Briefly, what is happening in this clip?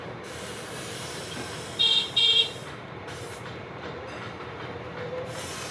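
Steady background rumble and hiss.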